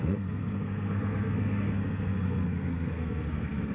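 Motorcycle engine running steadily while riding at road speed, heard from a camera on the bike with a rush of wind and road noise over it.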